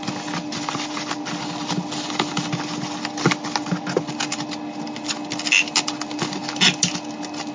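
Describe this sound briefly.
Bubble wrap crinkling and crackling as it is wrapped around boxed makeup brush sets and taped down with a handheld tape dispenser, with a few sharper clicks and knocks.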